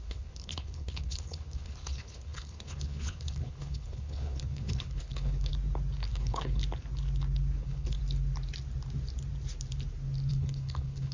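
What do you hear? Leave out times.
Kitten eating soft wet cat food from a bowl: quick, wet chewing and smacking clicks throughout.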